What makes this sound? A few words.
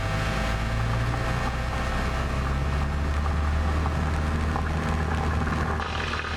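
aircraft engine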